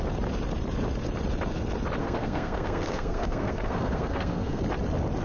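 Heavy wind buffeting the microphone on a motorcycle coasting downhill with its engine switched off, so there is no engine sound, only a steady rush with a few light clicks.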